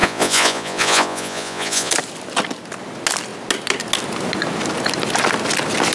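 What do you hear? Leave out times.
Dry dead branches snapping by hand and a hatchet chopping at dead wood: an irregular run of sharp cracks and knocks.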